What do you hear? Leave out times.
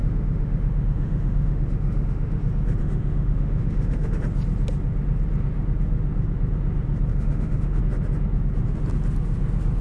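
Steady low hum with faint scratching of a ballpoint pen shading and outlining on chipboard.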